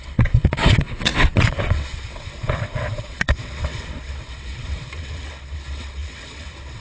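Wind buffeting a camera microphone on a small sailboat under way: a steady low rumble, with a cluster of loud knocks and bumps between about a half and one and a half seconds in and a single sharp click about three and a half seconds in.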